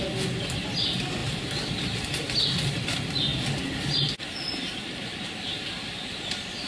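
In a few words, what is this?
bird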